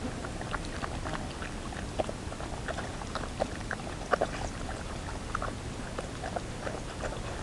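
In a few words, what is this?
rooster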